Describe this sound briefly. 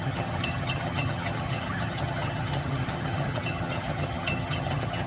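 Rice combine harvester running steadily with its unloading auger turning, pouring paddy grain into a lorry: a constant low drone with faint scattered ticking.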